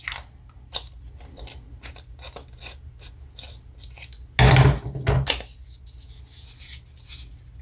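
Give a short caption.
One-handed bar clamps and a steel C-clamp being released and set down on a workbench, along with wooden clamping blocks. About five loud knocks and clatters are spread through, with small clicks and handling noise between them.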